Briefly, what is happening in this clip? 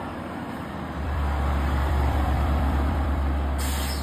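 Heavy diesel tipper lorries driving slowly past one after another, engines pulling.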